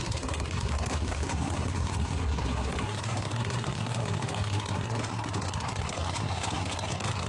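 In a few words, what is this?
race car engine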